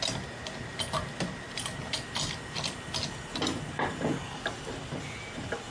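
One-handed trigger bar clamps being tightened onto a wooden stop block, a run of irregular sharp clicks as the trigger handles are squeezed. A few louder knocks come about four seconds in.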